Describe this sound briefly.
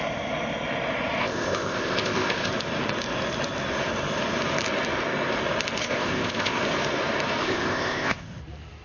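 Handheld butane canister blowtorch burning with a steady hissing rush as its flame singes the fine down off a plucked duck's skin.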